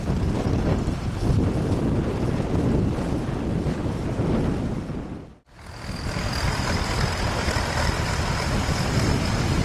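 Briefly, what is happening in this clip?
Engines of a line of antique farm tractors running as they drive past, a steady low mechanical sound.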